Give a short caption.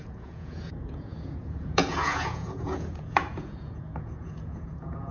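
Slotted spoon scraping and knocking against a wok while potato patties are scooped out of their cooking water.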